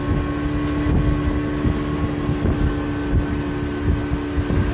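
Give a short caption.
A motor launch's engine running at a steady cruising pitch, with frequent irregular low thumps and some wind on the microphone.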